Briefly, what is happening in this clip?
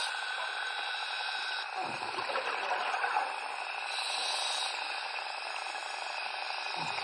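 A scuba diver breathing through a regulator underwater.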